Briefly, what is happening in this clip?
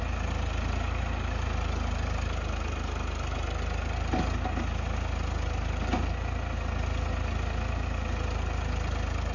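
Farmtrac 60 EPI tractor's three-cylinder diesel engine running steadily at low speed while hauling a loaded sugarcane trolley, with an occasional light knock.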